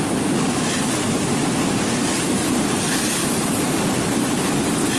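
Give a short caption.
Industrial apple washing machine running: air bubbles churning the water in the soaking tank and spray nozzles showering the fruit, over a steady low machine rumble.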